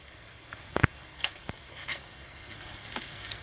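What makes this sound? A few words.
rustling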